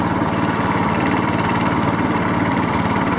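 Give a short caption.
Small boat's engine running steadily under way, with a fast, even pulse and no change in speed.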